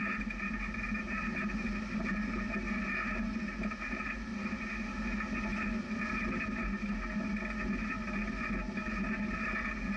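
Jeep engine and drivetrain running steadily at low speed, crawling over a rocky trail.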